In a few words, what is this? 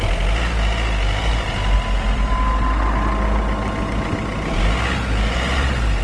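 car engine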